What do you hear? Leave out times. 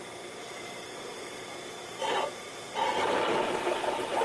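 Drill press running a twist bit through a steel plate.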